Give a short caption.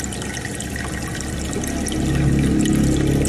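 Aquarium water bubbling and trickling from the air stone and filter: a steady stream of small bubble pops and splashes.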